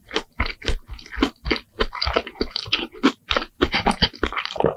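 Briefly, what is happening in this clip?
Crunchy bites into a deep-fried bread sandwich (fried Lunch Pack) with chewing in between.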